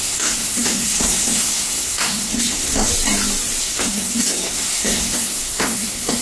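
Masala frying in oil in a metal kadhai: a steady sizzle, with a steel spoon repeatedly scraping and knocking against the pan as it is stirred.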